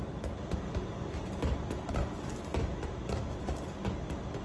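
Small plastic football being slapped by hand and bumping on a tiled floor: scattered light knocks at irregular intervals over a steady low background hum.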